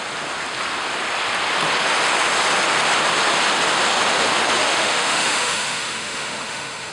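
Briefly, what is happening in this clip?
Small waves breaking and washing up on a sandy beach.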